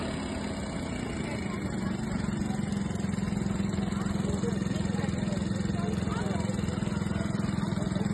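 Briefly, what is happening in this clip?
Small engines of children's mini quad bikes running steadily on a dirt track, with voices around them.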